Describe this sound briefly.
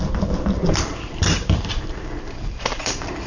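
A hand brayer's rubber roller rolling back and forth over transfer tape and vinyl on a tabletop, a low rumble with small clicks from the roller's frame, to press the vinyl decal onto the tape.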